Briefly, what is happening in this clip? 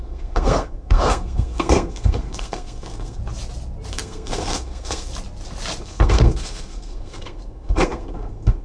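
Hands handling and opening a small cardboard trading-card box: scattered taps, scrapes and knocks of cardboard.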